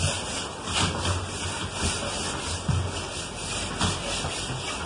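Whiteboard eraser wiped back and forth across a whiteboard: faint, repeated rubbing strokes as the marker writing is cleared.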